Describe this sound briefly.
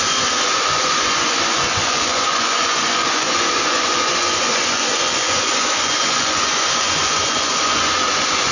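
Handheld hair dryer blowing steadily on wet hair: a constant rushing hiss with a faint steady whine from its motor.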